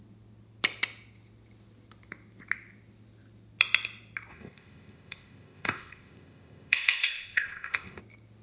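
Sharp plastic clicks and taps in several short clusters as a small plastic container's lid is popped open and the container is handled and tapped, with the busiest run of clicks near the end.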